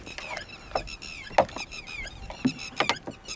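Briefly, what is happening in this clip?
Water splashing and wooden knocks from a small boat being poled along while a fishing net is paid out over its side.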